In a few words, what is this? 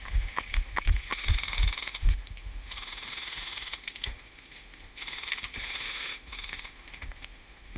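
footsteps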